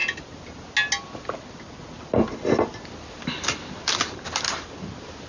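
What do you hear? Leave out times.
Scattered light tabletop handling sounds.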